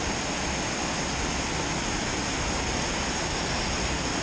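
Steady rush of water pouring down a dam spillway, an even, unbroken noise.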